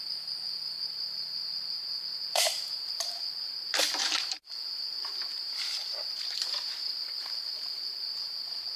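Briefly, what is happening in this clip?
Steady, high-pitched trilling of an insect chorus, such as crickets. A few sharp knocks cut through it.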